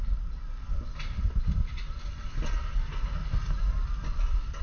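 Mountain coaster cart running fast along its steel rails: a steady low rumble with a few short clacks.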